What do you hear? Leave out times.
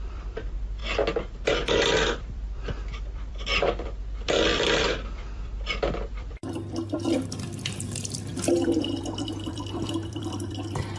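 A stainless steel bowl pushed around by a cat's paw on a wooden floor, scraping and clattering in several short bursts.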